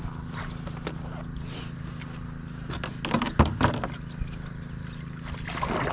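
Boat motor running with a steady low hum, with a few sharp knocks a little past halfway through.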